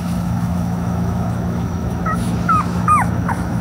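One-week-old pocket bully puppy whimpering: a quick run of short, high squeaks, each falling in pitch, starting about halfway in. A steady low hum runs underneath.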